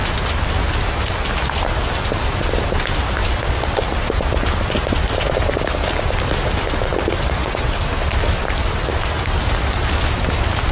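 Steady rain falling on a surface: a constant hiss dotted with many scattered drop ticks, over a low steady rumble.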